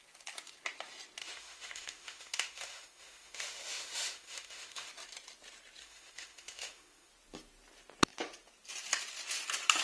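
Brown kraft paper crinkling and rustling in irregular bursts as it is folded around a small bouquet of dried flowers and tied with jute twine. One sharp click about eight seconds in.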